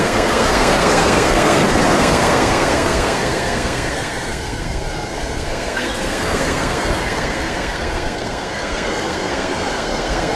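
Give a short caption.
Ocean surf.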